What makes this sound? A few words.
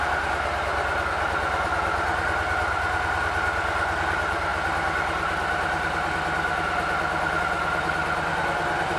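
motorcycle engine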